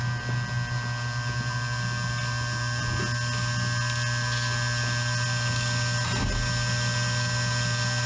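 Kirby Lester KL50 tablet counter powered on and standing idle, giving a steady electrical hum with faint high whining tones. One short knock about two-thirds of the way through.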